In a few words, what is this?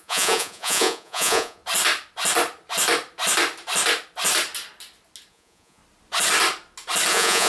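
airsoft gun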